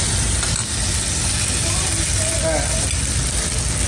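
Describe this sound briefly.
Chopped chicken and cooked rice sizzling in butter in a hot frying pan, with a metal spoon stirring and clinking against the pan a couple of times. A steady low rumble runs underneath.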